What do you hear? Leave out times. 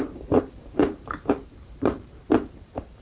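Dry meringue crunched and chewed close to a lapel microphone.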